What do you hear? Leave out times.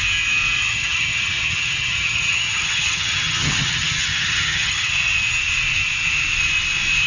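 Handheld angle grinder grinding a metal pipe clamped in a vise.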